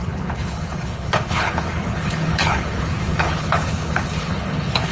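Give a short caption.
Chicken pieces and sliced onion frying in a nonstick pan while a spatula stir-fries them.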